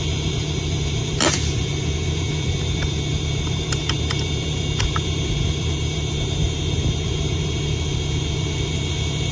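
A single shot from a .22 Umarex Gauntlet PCP air rifle about one and a half seconds in, one sharp crack. A few faint clicks follow some seconds later, over a steady background hum.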